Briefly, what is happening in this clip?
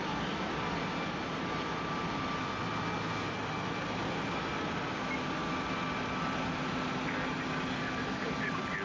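Loud, steady turbine noise from a Boeing 747-8F standing on the ground: a constant rumble with a thin, unchanging whine on top.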